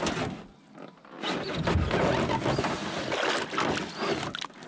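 Knocking and rustling from movement in a small jon boat, with one sharp knock about two seconds in.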